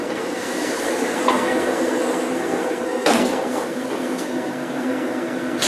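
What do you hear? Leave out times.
OTIS hydraulic elevator running with a steady mechanical hum, broken by a few sharp clicks and knocks from the car and its doors as it stops and opens.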